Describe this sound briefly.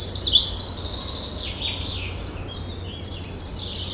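Small songbirds singing and chirping.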